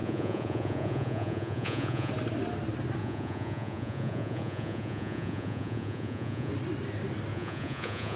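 A bird giving a short, high, rising chirp over and over, about once every second and a quarter, over a low steady hum, with one sharp click about one and a half seconds in.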